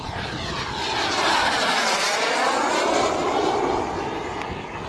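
Black Mamba turbine of an RC Feibao Mirage F1 model jet rushing past in a flyby, swelling to its loudest about one and a half seconds in and fading away after about three seconds.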